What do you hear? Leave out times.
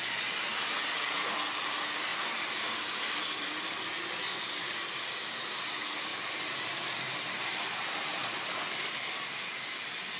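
A model railway train running on the layout's metal track, with the small electric motor and wheels making a continuous whirring rattle. It fades for a while mid-way and grows louder again as the train comes back near.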